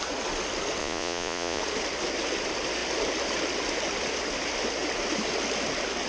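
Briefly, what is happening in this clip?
A stream's water flowing steadily, an even rush of water noise that does not change.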